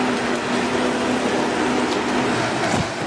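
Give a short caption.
Forestry harvester at work: its diesel engine and hydraulics run with a steady hum under dense machine noise.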